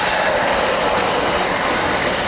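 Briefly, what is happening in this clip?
Mangalore bonda batter deep-frying in hot oil in a kadai.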